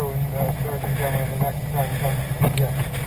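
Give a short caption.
A 2011 Subaru WRX's turbocharged flat-four engine idling steadily, heard from inside the car.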